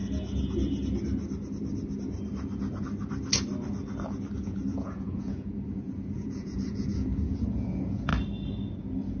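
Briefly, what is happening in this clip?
Coloured pencil scratching on paper in repeated shading strokes, over a steady low hum.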